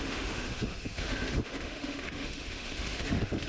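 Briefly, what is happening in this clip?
Mountain bike ridden along a rough dirt cross-country trail: steady rush of wind over the microphone with frequent knocks and rattles as the bike jolts over bumps.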